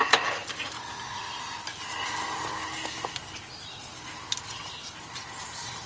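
Handling noise from a clamp meter and its test leads against an air-conditioner condensing unit's metal cabinet: a cluster of clicks and rustles near the start, then a few scattered light clicks over faint outdoor background.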